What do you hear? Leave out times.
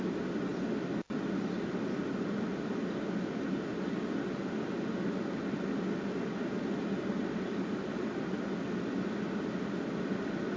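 Steady, unchanging rushing noise from the rocket's onboard camera in flight, strongest low in the range.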